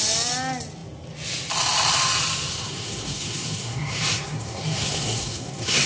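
A scouring sponge rubbing the inside of a wet stainless-steel pot, a scrubbing hiss with a squeak that bends up and down about half a second in. A second, longer scrubbing or rustling stretch follows, then a few short scrapes or rattles near the end.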